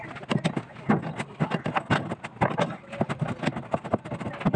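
Irregular clicks and clatter of hands and a tool working on intake parts in an engine bay, fitting a replacement hose.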